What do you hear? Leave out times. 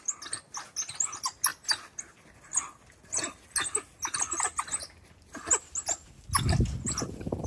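A pack of African wild dogs twittering with excitement, a rapid run of short, high-pitched chirping calls.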